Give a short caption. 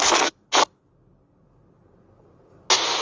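Typhoon wind and driving rain: a loud, steady rushing noise.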